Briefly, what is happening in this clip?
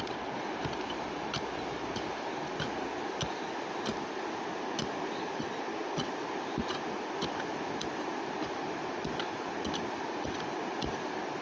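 Steady rushing of a mountain river or stream.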